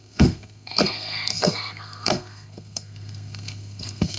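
Homemade glitter slime squeezed and pressed between hands, giving a series of sharp pops and clicks, about four in the first half and a quick cluster near the end.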